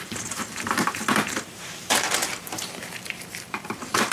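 Sharp plastic clicks and light scraping from hands working on the base access panel of a Dell Inspiron 5720 laptop, taking out its screws and loosening the panel. The loudest three clicks come close together near the end.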